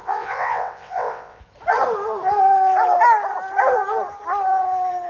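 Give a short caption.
A pack of bear hounds baying and howling at a tree: long drawn-out bawls from several dogs overlapping, the treed bark that says the bear is up the tree.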